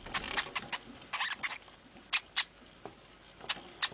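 Hamster gnawing and scrabbling at cardboard: a dozen or so short, sharp crackles at irregular intervals.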